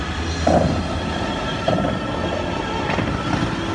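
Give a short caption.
Bellagio fountain water jets rushing and splashing over a steady background of held tones and low rumble.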